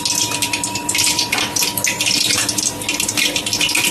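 Hot oil and freshly added ghee sizzling and crackling in a metal kadai, with many small irregular pops.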